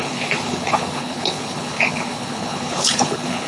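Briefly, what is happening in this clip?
Close-miked chewing: a mouthful of sauced chicken being eaten, heard as scattered short mouth clicks and smacks.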